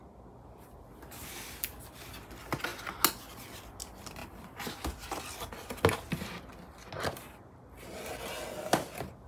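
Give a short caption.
A cardboard keyboard box being opened and handled, with scattered sharp taps and a sliding rustle as the keyboard comes out.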